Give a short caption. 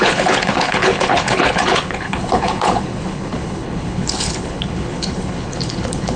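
Oat milk poured from a carton into a plastic blender jar of cut strawberries and banana, with kitchen handling sounds around it.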